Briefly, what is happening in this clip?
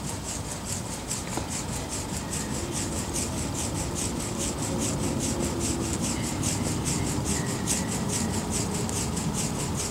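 Hands rubbing an Abyssinian cat's short coat in quick, evenly repeated strokes, a steady rasping rub of fur.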